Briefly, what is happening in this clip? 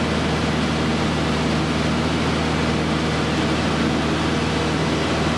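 Aero Boero AB-115 single-engine propeller plane heard from inside the cabin in flight: the piston engine and propeller run at a steady, loud drone with an even hum of airflow, with no change in power.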